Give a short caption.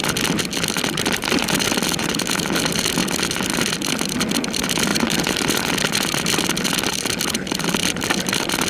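Bicycle ridden fast over a bumpy dirt trail: constant tyre and wind rush, broken by rapid rattles and clicks as the bike and its camera mount jolt over the ground.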